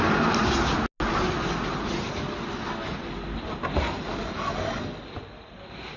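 Steady background rumble and hiss with no speech. It cuts out completely for an instant about half a second in, has one soft knock about three and a half seconds in, and grows fainter near the end.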